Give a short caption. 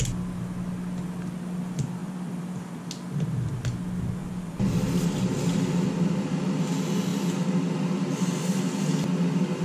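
An electric blower fan running with a steady hum.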